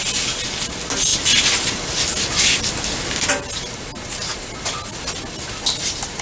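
Gloved hands handling metal parts and an old gasket at a steel wood boiler's coil port: scraping and light clinks, with one sharp metal clink about halfway through.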